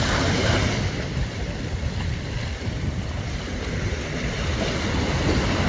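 Small sea waves breaking and washing up a sandy beach in a steady wash of surf, swelling at the start and again near the end.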